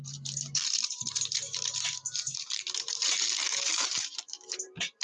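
Crinkling and rustling of foil trading-card pack wrappers and cards being handled: a dense patter of small crackles and clicks, heaviest from about one to four seconds in, then a few separate clicks.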